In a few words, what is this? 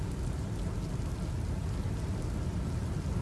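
thunderstorm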